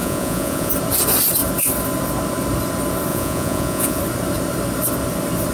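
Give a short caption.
Marker pens rubbing and scratching on paper as a child colours, faint over a steady low room hum, with a few short sharp clicks.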